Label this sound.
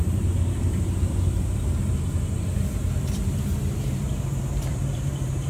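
rumble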